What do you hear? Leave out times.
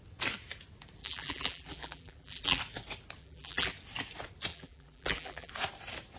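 Hands pressing, squishing and stretching soft clay and slime.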